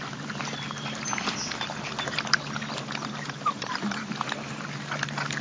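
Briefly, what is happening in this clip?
Five-week-old giant schnauzer puppies eating from metal pans: a dense patter of small wet clicks, smacks and lapping.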